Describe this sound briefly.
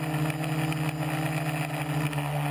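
Hobbyking SK450 quadcopter's Turnigy Gold 1100kv brushless motors spinning 10x4.5 propellers in flight, heard from a camera mounted on the frame. A steady, loud drone with a hiss of prop wash, its pitch shifting slightly as the throttle changes.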